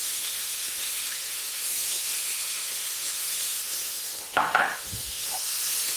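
Lamb fillets searing in hot olive oil and freshly added butter in a stainless-steel frying pan: a steady hissing sizzle, with one short louder sound about four and a half seconds in.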